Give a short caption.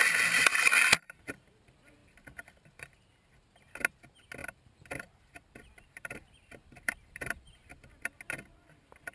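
Handling noise from a camera being carried along.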